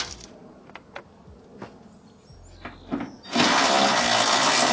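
Cordless electric ratchet motor running a bolt in, stopping about a third of a second in; a few sharp clicks in the pause; then the ratchet runs again from about three and a half seconds in.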